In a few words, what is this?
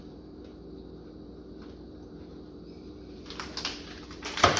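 cookie package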